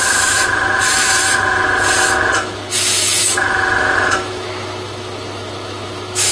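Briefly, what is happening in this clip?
Dual-action airbrush spraying acrylic paint, a steady hiss of air over the whine and hum of a small tankless compressor.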